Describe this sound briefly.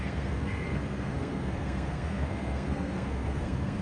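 Steady city traffic noise from a congested multi-lane avenue heard from high above: an even rumbling hum of many vehicles.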